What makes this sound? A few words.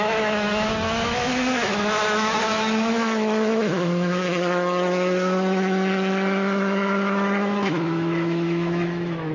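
rally car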